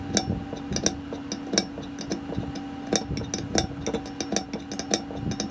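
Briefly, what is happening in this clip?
Metal clicks and clinks from a wrench turning a wound-up seal insertion tool, pressing an inner axle tube seal into a Dana 30 axle housing.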